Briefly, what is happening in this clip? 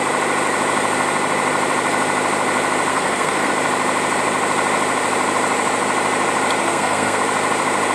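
Single-engine piston airplane's engine and propeller heard from inside the cockpit, a loud steady drone that holds the same pitch throughout.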